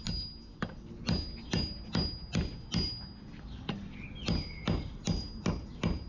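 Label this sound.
hammer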